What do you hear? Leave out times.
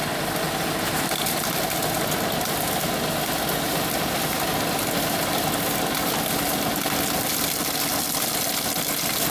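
Vacuum tanker truck's diesel engine running steadily while its hydraulics tip the tank up to empty sand and sludge out of the open rear door, with a few sharp knocks.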